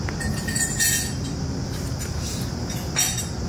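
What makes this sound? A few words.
clink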